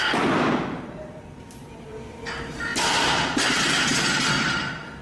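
Loaded barbell with bumper plates dropped onto a weightlifting platform: a thud and clatter echoing in a large gym hall at the start, and another loud crash about two and a half seconds in.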